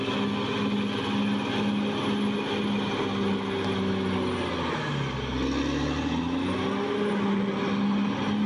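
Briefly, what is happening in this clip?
Caterpillar D6R XL crawler bulldozer's turbocharged diesel engine running hard as the blade pushes earth.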